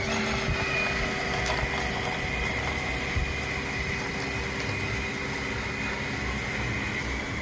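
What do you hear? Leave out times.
Small electric motor and gear drive of a radio-controlled Bruder Volvo A60H dump truck conversion whining steadily as the truck drives at full throttle on a 7.4-volt battery, with rolling noise from its tyres.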